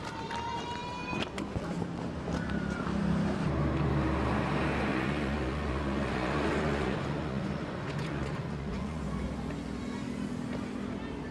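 Road traffic: a passing motor vehicle, its noise swelling to a peak about halfway through and then fading, over a low steady hum.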